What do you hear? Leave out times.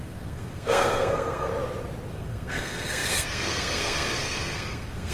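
A man breathing hard after gasping awake.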